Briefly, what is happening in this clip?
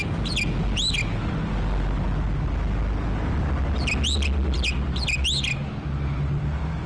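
Orange-headed thrush calling in four short bursts of quick, high, sweeping notes, over a loud steady low rumble.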